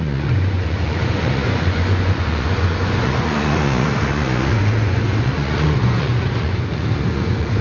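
Bugatti Veyron 16.4 Grand Sport Vitesse's quad-turbocharged W16 engine running at low revs as the car drives slowly past: a deep, steady drone that rises and falls a little in pitch a few times.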